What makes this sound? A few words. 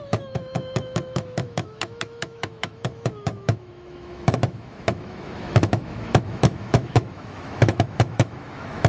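drum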